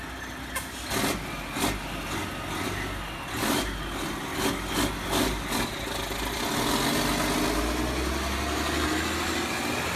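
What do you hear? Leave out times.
Diesel semi-truck pulling a loaded trailer past at close range.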